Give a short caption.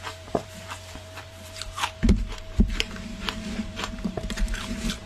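Close crunching and chewing of matcha-coated shaved ice, with stretches of a metal spoon scraping and scooping through the ice in a plastic tub. A faint steady hum runs underneath.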